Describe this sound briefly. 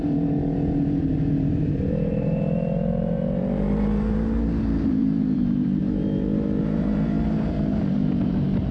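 A 2020 Kawasaki Ninja 400's parallel-twin engine, heard from on board while it is ridden round a track. The engine note climbs through the revs and drops back again several times.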